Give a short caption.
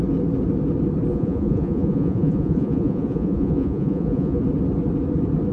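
Steady low drone of an Airbus A320 in flight, engine and airflow noise heard from inside the passenger cabin.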